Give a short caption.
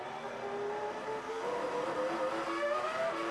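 Onboard sound of a 2001 Prost AP04 Formula One car's Acer V10 at high revs.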